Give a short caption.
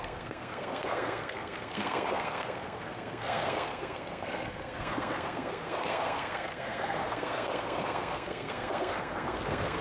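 Wind buffeting the microphone over small waves on a pebble shore.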